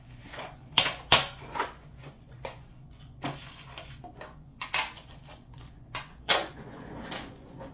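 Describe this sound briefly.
A hockey card box and its packs being handled and opened.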